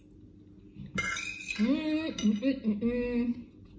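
A fork and knife clink against a ceramic plate about a second in, followed by about two seconds of a woman's voice making wordless held, stepping sounds.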